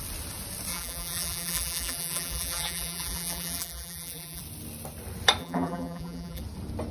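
Food sizzling on a barbecue grill over a fire that is running too hot, with a few sharp clicks in the second half.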